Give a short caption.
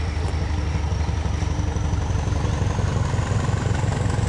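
British Rail Class 205 'Thumper' diesel-electric multiple unit running past, its four-cylinder English Electric diesel engine giving a deep, heavy throb.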